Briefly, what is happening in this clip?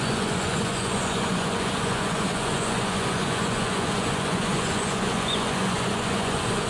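Steady buzzing of flying insects over an even background hiss.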